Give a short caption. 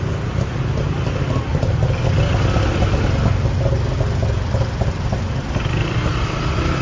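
Busy city street traffic: car and motorbike engines running and vehicles moving close by in a steady wash of noise.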